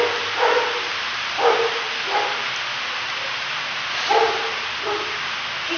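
A dog barking: about six short barks, in uneven pairs and singles.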